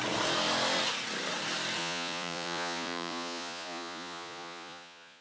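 Motorbike engine revving as the bike rides fast, its pitch rising and falling. The sound fades out over the last second or so.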